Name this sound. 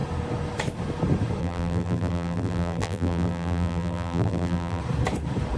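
nail gun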